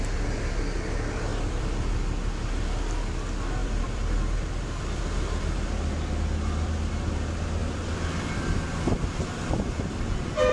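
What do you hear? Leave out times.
A bus engine drones steadily as it drives, heard from inside the bus.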